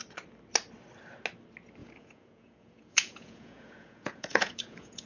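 Small sharp plastic clicks and snaps as a micro SD card is worked out of its clear plastic case. The loudest snap comes about three seconds in, with a quick run of clicks after it.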